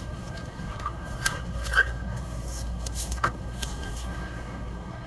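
A few scattered short, crisp clicks and crunches from eating fried seafood and handling the food, over a steady low background hum.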